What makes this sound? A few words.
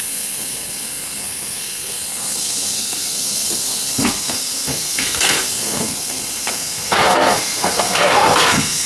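air blow gun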